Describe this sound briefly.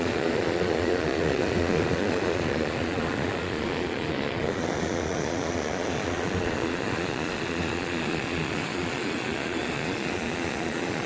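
River water pouring over a low dam's spillway and churning through the rapids below, a steady rushing roar.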